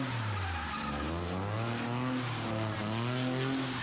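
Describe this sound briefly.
A car spinning donuts: its engine revs up and down over and over.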